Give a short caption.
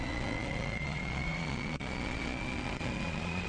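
Abarth 124 Spider's turbocharged 1.4-litre four-cylinder at full throttle on a chassis dyno, breathing through a valved Ragazzon quad exhaust. The revs climb steadily and unbroken through one long pull, and a high whine rises alongside, heard from inside the cabin.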